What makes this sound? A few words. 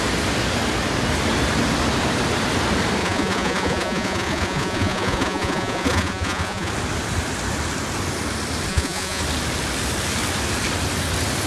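road traffic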